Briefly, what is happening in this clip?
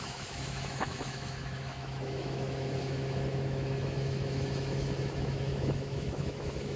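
Motorboat engine running steadily under way, with wind and water rushing past.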